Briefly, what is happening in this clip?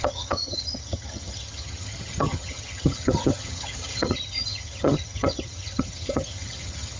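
Sharp chopping strikes, about twenty, spaced irregularly and sometimes in quick pairs, with a few faint animal calls in the background.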